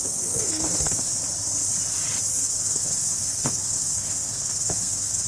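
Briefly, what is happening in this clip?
Steady, high-pitched insect shrilling.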